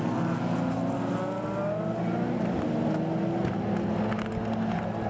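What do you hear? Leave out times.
Endurance racing cars, Le Mans Hypercars and GT cars, passing through a corner one after another. Their engine notes overlap, falling as they slow and rising again as they accelerate away. The sound is loud and continuous.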